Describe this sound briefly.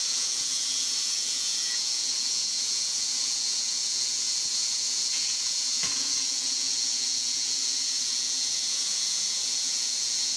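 Band saw running steadily, its blade cutting lengthwise through a log with a high, even hiss.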